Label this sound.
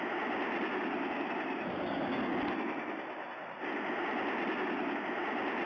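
train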